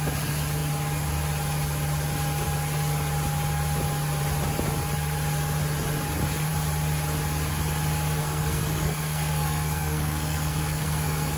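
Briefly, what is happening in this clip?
Motorboat engine running steadily at towing speed, a constant low drone, with the rush of water and wake under the hull.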